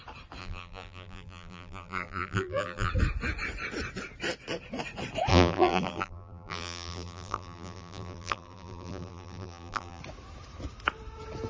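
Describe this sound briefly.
A person laughing in bursts.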